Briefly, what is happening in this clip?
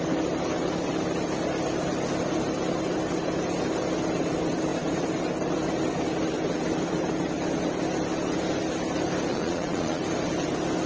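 Wheat thresher running: a loud, even machine drone with a steady low hum, while it drops threshed grain from its outlet chute.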